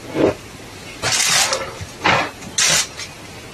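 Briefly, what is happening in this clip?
Mostly quiet, with faint scattered rustles and light clicks of small objects being handled.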